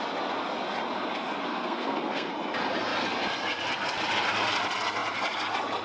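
Steady rushing jet noise from CT-114 Tutor jets, each with a single turbojet engine, flying overhead.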